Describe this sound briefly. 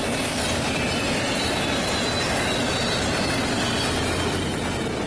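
CSX intermodal freight train's container and trailer cars passing close by at speed: a loud, steady rumble of steel wheels on the rails with thin, high-pitched tones from the wheels running through it.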